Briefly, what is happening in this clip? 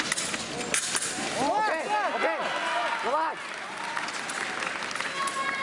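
A sabre fencing exchange: sharp clicks of blades and footwork.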